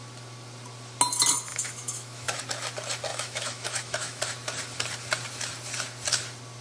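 A single clink with a brief ring about half a second in, then a wire whisk beating sugar into a butter, flour and egg mixture, ticking and scraping against the mixing bowl in quick strokes, roughly four a second.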